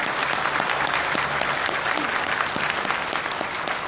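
Audience applauding, with one clapper's sharp claps standing out at a steady three to four a second over the general clapping.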